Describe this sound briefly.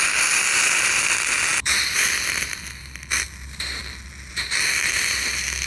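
Crackling and clicking handling noise around an RC crawler's overheated, smoking Mabuchi 540 brushed motor.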